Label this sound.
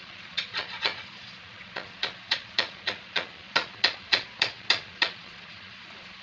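tapping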